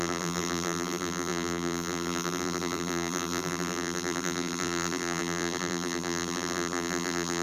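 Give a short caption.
Homemade gas-fired foundry furnace running at full heat while melting aluminium: a loud, unchanging burner roar with a steady low hum in it.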